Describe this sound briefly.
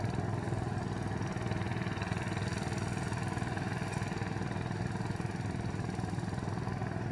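VST Shakti 130 power tiller's single-cylinder diesel engine running steadily under load while it drags a mud-leveling board through flooded paddy mud.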